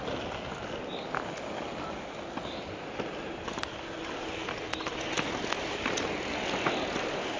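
Inline skate wheels rolling over an asphalt path: a steady rolling noise with scattered light clicks.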